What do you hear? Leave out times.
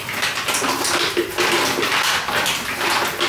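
Plastic bag of fizzing vinegar and baking soda crinkling and crackling in irregular bursts as it is squeezed by hand, pushing out the carbon dioxide it makes.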